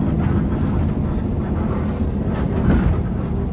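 Intercity bus in motion, heard from the driver's cab: a steady low engine and road rumble, with a brief louder swell about three seconds in.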